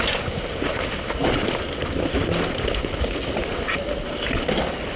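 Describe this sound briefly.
Mountain bike ridden fast over a bumpy dirt forest trail: a steady rolling noise from the tyres, broken by frequent sharp knocks and clatters as the bike goes over roots and bumps.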